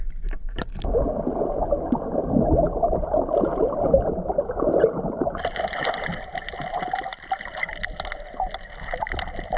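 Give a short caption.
Underwater water noise picked up by a submerged action camera, with bubbling and sloshing.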